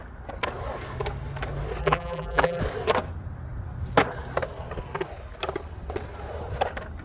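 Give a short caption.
Skateboard wheels rolling and carving on the concrete of a skatepark bowl, a steady low rumble, broken by sharp clacks of the board several times.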